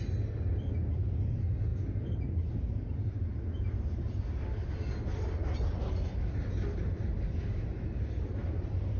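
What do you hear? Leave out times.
Double-stack intermodal well cars of a freight train rolling past: a loud, steady rumble of steel wheels on rail, with scattered sharp clicks from the running gear.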